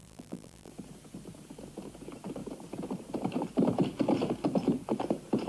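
Hoofbeats of a horse, faint at first and louder from about three and a half seconds in.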